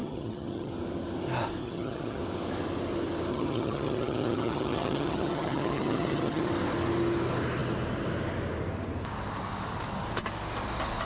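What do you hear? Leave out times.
A motor vehicle running with steady engine hum and road noise.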